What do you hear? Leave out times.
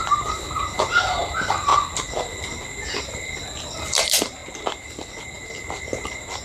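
Chewing, biting and crunching as two people eat puchka, crisp hollow fried shells, some filled with dahi, and other chaat by hand. Three sharper crunches stand out among many small ones.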